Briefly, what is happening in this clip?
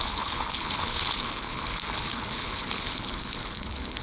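Hissing, rushing noise played back as a looped sound sample by a sonic drawing web app.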